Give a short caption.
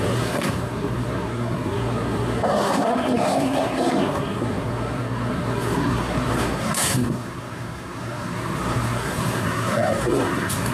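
Cookware handling on a gas stove: scattered sharp knocks and clicks of metal pots.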